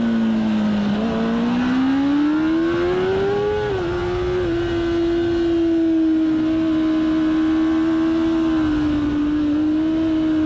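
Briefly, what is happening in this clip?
Kawasaki ZX-10R superbike engine at racing revs heard onboard: its pitch falls as the bike slows for corners, climbs again under acceleration with a couple of quick gear changes, and holds steady through long fast stretches. Wind rush runs under it.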